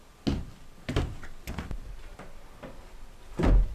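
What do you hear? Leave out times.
Irregular wooden knocks and thuds from timber boards being handled and set down.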